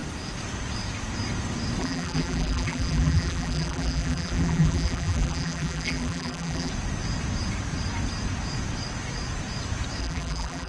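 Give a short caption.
Night insects chirping steadily.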